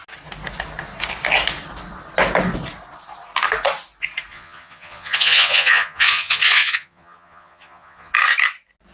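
Plastic supplement bottles and their tablets clattering and clicking as they are handled, in about half a dozen short bursts.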